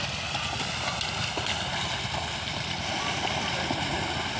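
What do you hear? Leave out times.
Steady splashing and sloshing of water buffalo and a plough wading through a flooded paddy field.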